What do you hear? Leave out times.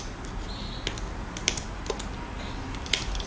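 Scattered sharp clicks and taps, irregular and a dozen or so, from a hook and rubber bands working against the plastic pegs of a rubber-band loom as the bands are lifted off the pegs.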